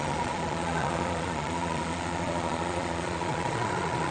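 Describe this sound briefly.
Tissue paper production machinery running steadily: a continuous mechanical hum with a low drone and a higher whine.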